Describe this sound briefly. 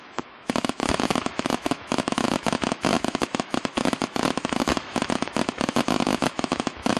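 Aerial fireworks shells bursting in rapid succession, with crackling.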